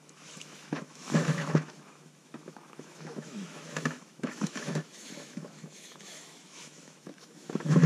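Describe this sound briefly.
Scattered clicks, taps and rustles of a freshly caught smelt being handled on the ice, taken off the hook and put down on the pile of fish.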